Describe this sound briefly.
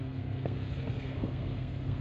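A steady low motor hum holds throughout, with a few faint sharp clicks scattered over it as a parakeet bites into a red chilli.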